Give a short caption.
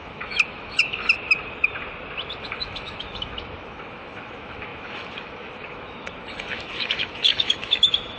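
Bald eagles calling.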